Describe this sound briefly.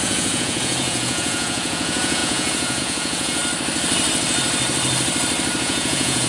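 A band sawmill running steadily as mahogany logs and boards are fed through its blade.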